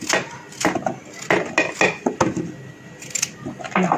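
Kitchen knife slicing a raw carrot held in the hand, the pieces dropping into an aluminium baking tray: a run of about nine sharp, irregular clicks.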